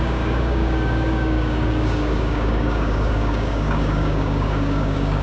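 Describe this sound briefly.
Heavy diesel truck engine running at low speed, its note shifting a few times as it pulls through the lot.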